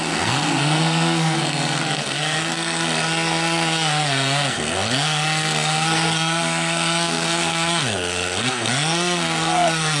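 Two-stroke chainsaw running at high revs while cutting into a tree trunk, the engine dropping toward idle and revving back up several times, about four and a half seconds in and again near the end.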